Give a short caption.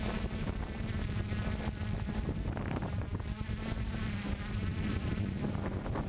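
Quadcopter's electric motors and propellers buzzing steadily, the pitch wavering as it flies low over the grass, with wind noise on its onboard camera's microphone.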